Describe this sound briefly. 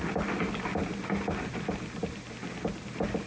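Ribbon being handled and tied into a bow: faint, irregular rustles and small taps in clusters, over a steady low hum.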